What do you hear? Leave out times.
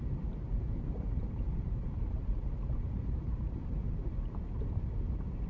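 Underwater ambience: a steady, deep rumble, dense and even, with faint scattered clicks.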